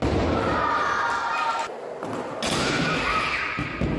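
Skateboard hitting the ramp with a heavy thud and its wheels rolling with a rumble, then a second loud thud of the board a little past halfway.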